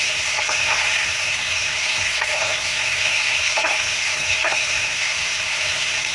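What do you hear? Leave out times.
Chicken pieces sizzling steadily in a non-stick grill pan, nearly cooked and browning. Scattered sharp clicks of metal tongs against the pan sound as the pieces are turned.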